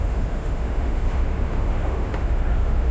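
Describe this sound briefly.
Steady high-pitched insect chorus, one even unbroken hum, over a low rumble.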